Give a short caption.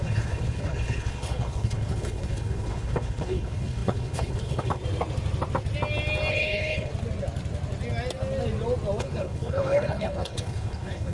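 Busy street ambience: a steady low traffic rumble under background chatter.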